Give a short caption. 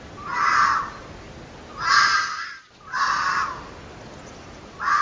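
Red fox calling.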